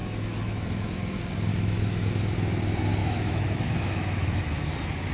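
Steady drone of a car in motion: a low engine hum under an even wash of road noise, a little louder from about one and a half seconds in.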